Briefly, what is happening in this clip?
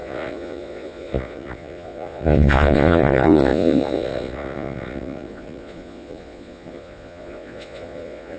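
Scuba diver's own regulator underwater.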